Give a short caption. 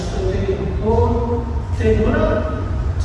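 Speech only: a man's voice in short phrases, over a low steady hum.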